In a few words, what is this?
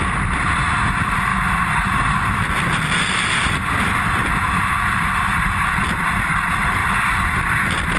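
wind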